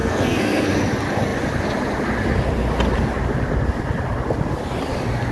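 Wind buffeting the microphone: a loud, fluctuating rumble and rush with no distinct events, cut off abruptly near the end.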